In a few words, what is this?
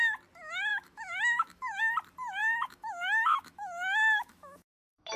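puppy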